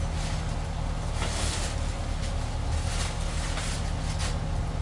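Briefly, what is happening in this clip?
Paper stuffing rustling and crinkling in short bursts as hands dig inside a leather hobo bag, over a steady low hum.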